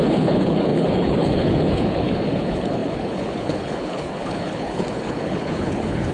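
Steady rushing of wind on the microphone over open water, easing a little after about two seconds, with a faint tap about five seconds in.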